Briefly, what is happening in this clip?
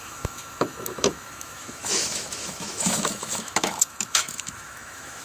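Wood fire crackling and popping in a BioLite CampStove, with a thin steady whine underneath, the stove's fan running.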